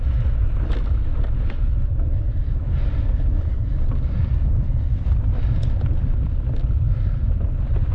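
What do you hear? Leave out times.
Wind buffeting the microphone, a steady low rumble, with frequent short rattles and knocks from a mountain bike riding over the trail.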